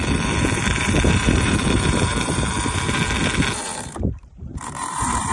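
Conventional fishing reel's spool spinning in free spool as line pays out to drop the bait down: a steady high mechanical buzz that stops sharply about three and a half seconds in and starts again briefly near the end.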